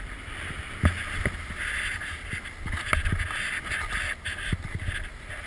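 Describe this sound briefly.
Ski or snowboard descent heard from a helmet camera.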